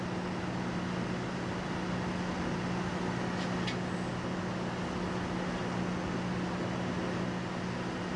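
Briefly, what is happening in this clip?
Steady drone of drilling rig machinery: a constant, even hum with a couple of held low tones under a wash of mechanical noise.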